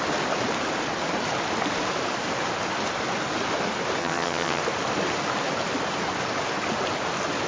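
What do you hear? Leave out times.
Shallow, fast stream rushing and splashing over rocks, a steady even rush of water.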